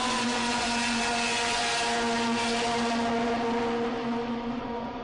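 Racing car engine held at high revs, one steady high note with a harsh hiss over it, fading gradually near the end as the car draws away. The sound is distorted by a poor built-in camera microphone.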